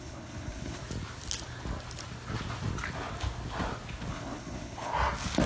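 Two dogs tussling over a plush toy in a tug of war: faint scattered clicks and scuffs of paws and claws on carpet, getting louder near the end with one sharp knock.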